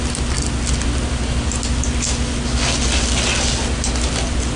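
Plastic deco mesh crinkling and rustling in the hands, with scattered light clicks, as loops of mesh are handled and pushed together on a wire wreath frame.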